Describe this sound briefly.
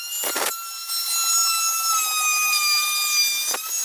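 An electric power tool's motor runs with a steady high whine, its pitch sagging and recovering a few times under load.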